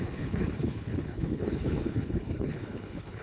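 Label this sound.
car engine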